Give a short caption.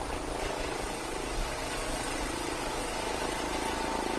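Police Eurocopter EC135 helicopter hovering low overhead: steady rotor and turbine noise with a low rumble underneath.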